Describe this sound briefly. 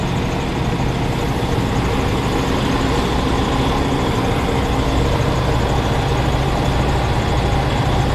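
Scania R410's 13-litre six-cylinder diesel idling steadily, heard from inside the truck's cab.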